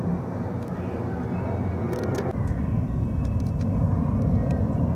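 Jet airliner climbing overhead after take-off: a loud, steady low rumble. Its tone changes abruptly about two and a half seconds in.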